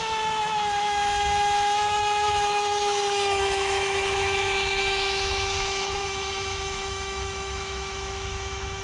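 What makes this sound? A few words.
RC boat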